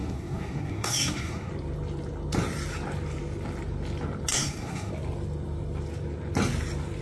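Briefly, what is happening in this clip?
A steel spoon stirring and folding vegetables with ground coconut and curd in a stainless steel kadai.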